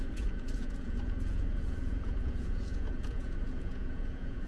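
Toyota Wigo driving slowly, heard from inside the cabin as a steady low rumble of engine and tyres, with a single thump about half a second in.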